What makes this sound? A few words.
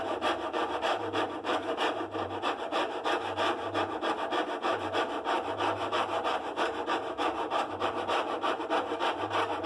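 rasping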